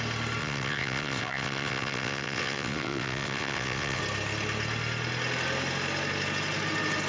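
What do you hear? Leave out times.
Tractor engine running steadily, heard from inside the cab as it drives.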